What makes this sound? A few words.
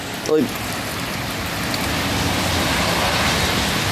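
rain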